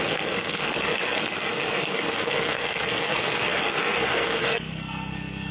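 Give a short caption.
A fire engine's pump engine runs steadily under load while water jets hiss from fire hose nozzles.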